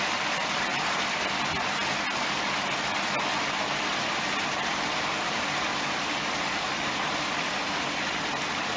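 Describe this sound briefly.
Potato chips deep-frying in hot oil.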